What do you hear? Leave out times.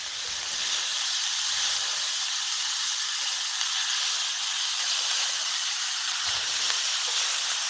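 Chicken pieces sizzling in hot oil in a steel pan over a wood fire.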